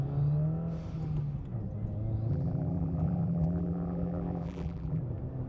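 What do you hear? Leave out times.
Subaru WRX/STI's turbocharged flat-four engine, heard from inside the cabin while driving. It revs up in pulls, and the pitch drops at each gear change.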